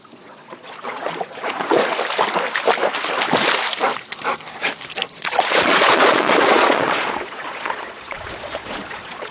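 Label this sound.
dog splashing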